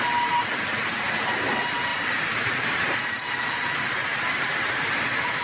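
Large vertical band sawmill running and cutting a timber slab, a steady hissing machine noise with a faint thin whine that comes and goes.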